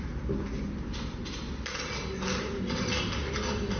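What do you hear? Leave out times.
Hollow plastic draw balls being handled and twisted open, giving scattered sharp clicks and knocks over a steady low room hum.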